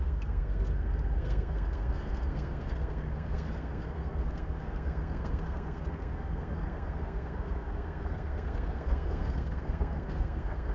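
Vehicle driving on a dirt track, heard from inside the cab: a steady low engine and tyre rumble with scattered small rattles and knocks.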